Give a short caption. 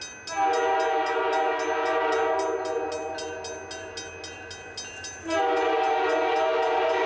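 Locomotive MEC 510's air horn sounds the grade-crossing signal, long, long, short, long, over the fast ringing of the crossing bell.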